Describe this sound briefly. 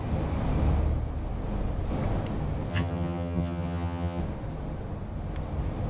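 Gusty wind buffeting the microphone: a loud, uneven low rumble that rises and falls, with a few sharp clicks.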